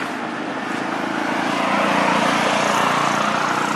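An engine running steadily, growing louder over the first two seconds, then cutting off abruptly at the end.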